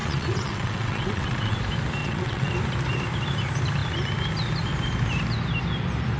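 Small birds chirping repeatedly over a steady low outdoor rumble.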